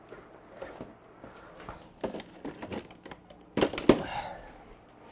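Handling noise of scattered knocks and rubbing, with a louder cluster of knocks a little after three and a half seconds in, over a faint steady hum.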